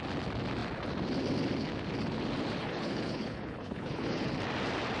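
Steady low rumble of distant artillery fire, a continuous din with no single blast standing out.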